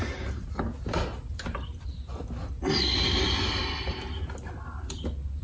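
A few light knocks of the GSX-R rear wheel and brake parts being handled as the wheel is worked into line on the swingarm, then a breathy sigh about two and a half seconds in that fades over a second or so, over a steady low hum.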